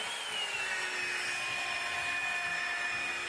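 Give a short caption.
Revlon Perfect Heat Perfectionist 2-in-1 hot-air brush dryer starting up on the setting above cool.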